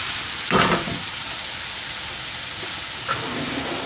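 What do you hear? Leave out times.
Sliced mushrooms dry-frying in a pan with no oil, a steady sizzle as their water cooks out as steam, with faint squeaks from the pieces.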